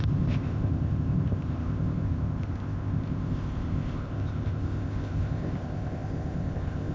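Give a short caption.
Steady low rumble of a car's engine and tyres heard from inside the cabin as it creeps along in slow traffic.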